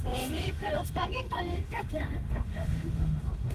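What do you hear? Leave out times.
Steady low road rumble inside a moving car's cabin.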